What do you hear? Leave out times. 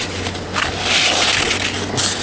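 Trading cards being handled and stood up on a tabletop: a few short rustles and scrapes of card against card and table.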